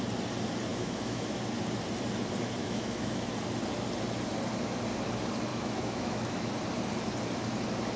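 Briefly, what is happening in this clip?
Steady low hum and hiss of room noise.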